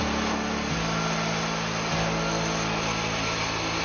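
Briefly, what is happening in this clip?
Sawmill band saw and its drive motor running steadily as boards are fed through the blade: a continuous, even machine noise with no breaks.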